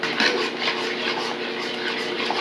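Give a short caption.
A spoon scraping and stirring round the inside of a saucepan in irregular strokes, over a steady hum.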